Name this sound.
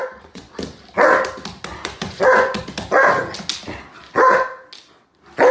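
dog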